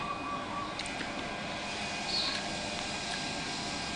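Steady background hum of room noise with a few faint light clicks of a spoon and fork against a plate while eating.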